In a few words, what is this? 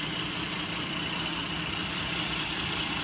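bus engine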